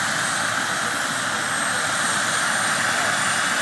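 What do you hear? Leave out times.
Turbine-powered RC scale model of a Eurocopter H120 Colibri running on the ground.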